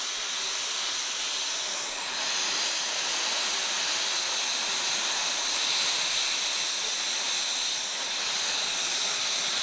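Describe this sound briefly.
Steam locomotive hissing steam.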